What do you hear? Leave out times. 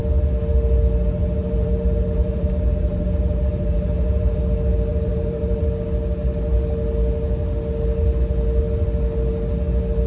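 Cabin noise inside an Embraer E175 jet on the ground: a deep steady rumble with a steady engine whine of a few held tones.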